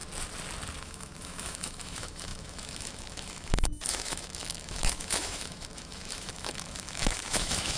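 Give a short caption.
Plastic bubble wrap being popped between the fingers.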